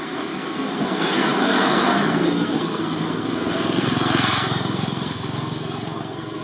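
A motor engine passing by, growing louder from about half a second in, loudest in the middle, then fading toward the end.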